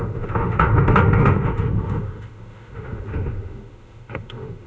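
Low, fluctuating rumble of wind buffeting an outdoor microphone, loudest in the first two seconds, with a few sharp clicks near the end.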